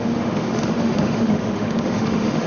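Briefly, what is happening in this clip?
Steady rumble and roar in the cockpit of a Boeing 737 rolling out along the runway just after landing.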